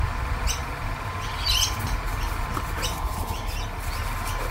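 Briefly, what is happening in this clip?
Birds chirping in the garden.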